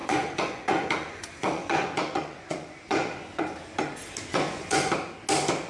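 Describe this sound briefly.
Heavy butcher's cleaver chopping goat meat and bone on a wooden chopping block.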